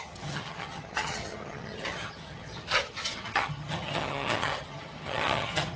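Metal skimmer and tongs scraping and clinking against a large metal cooking pot as rice and a chunk of meat are scooped out, in a handful of short, separate strokes.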